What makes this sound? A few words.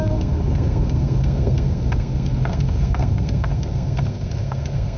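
ticking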